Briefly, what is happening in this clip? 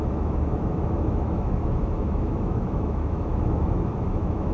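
Car cruising at highway speed: a steady low rumble of tyre and road noise.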